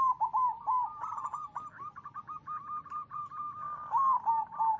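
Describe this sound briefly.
Zebra doves (perkutut) cooing back and forth.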